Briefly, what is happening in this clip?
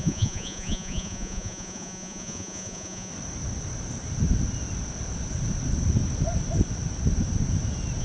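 Outdoor wetland soundscape: a steady high-pitched whine, with many short rattling trills of rapid ticks from calling animals repeated throughout.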